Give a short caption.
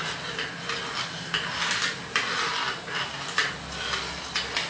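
Cumin seeds sizzling in hot oil in a small tempering pan, with irregular pops and crackles. The seeds are spluttering, the sign that the tadka is ready.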